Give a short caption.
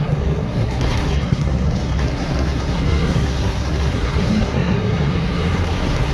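Volvo 7700A articulated city bus heard from inside while riding. Its Volvo D7C six-cylinder diesel runs steadily under a whining Voith automatic gearbox.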